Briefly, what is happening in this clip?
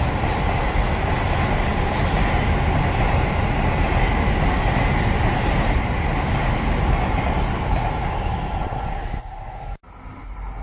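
High-speed shinkansen trains passing at speed with a steady rushing rumble and a pitched whine. First comes a Series E7.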